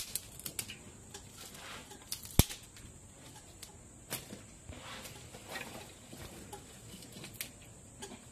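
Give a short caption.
Dry firewood sticks being broken and handled by hand: irregular crackling and rustling.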